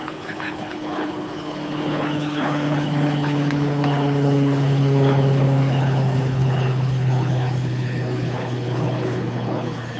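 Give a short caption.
A passing engine.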